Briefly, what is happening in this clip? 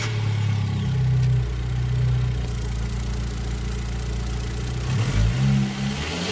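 Abarth's turbocharged 1.4-litre four-cylinder engine at a fast idle just after starting.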